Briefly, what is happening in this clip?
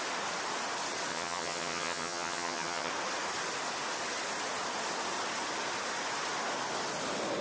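Aircraft engines running during catapult launches on a carrier flight deck, a loud steady rushing roar.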